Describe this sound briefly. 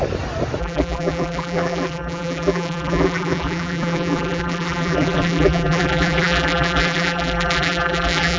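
Motorcycle riding along a road: a steady engine hum and road hiss, with wind buffeting the microphone.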